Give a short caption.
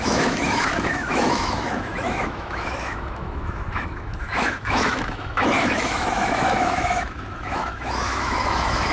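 ARRMA Mojave RC desert truck driving hard on loose sand: its brushless electric motor whines up and down with the throttle, over the hiss and spray of the tyres throwing sand and grit.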